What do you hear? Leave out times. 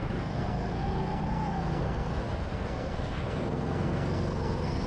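Go-kart running at speed, heard from the driver's seat: its motor pitch climbs repeatedly on the straights and drops back into the corners, over a steady low rush of wind and driving noise.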